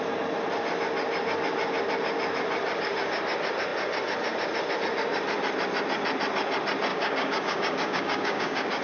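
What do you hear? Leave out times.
Metal lathe cutting a cast iron part: a steady hiss of the tool facing the spinning workpiece.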